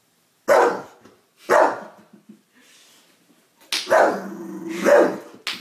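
English bulldog barking and growling in fright at someone chewing gum. Two sharp barks about a second apart, then after a pause a low growl with two more barks over it, and growling again near the end.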